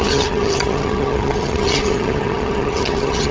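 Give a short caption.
Magic.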